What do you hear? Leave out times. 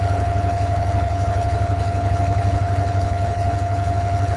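An abra water taxi's engine running steadily while the boat is under way, heard from aboard: a deep, unbroken drone with a steady higher hum above it.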